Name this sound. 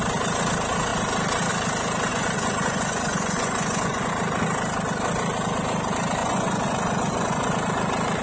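tiller engine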